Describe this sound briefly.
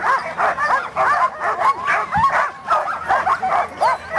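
A team of harnessed sled dogs barking and yelping all at once, many short overlapping calls without a break.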